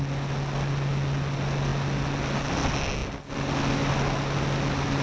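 E-flite Apprentice electric RC trainer's motor and propeller running steadily in flight, a low hum under heavy wind rush on the airframe-mounted microphone. The sound drops briefly about three and a half seconds in.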